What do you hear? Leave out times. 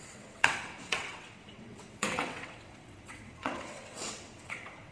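Metal cutlery clinking and scraping against a plate and a serving tray of noodles, in scattered sharp clicks.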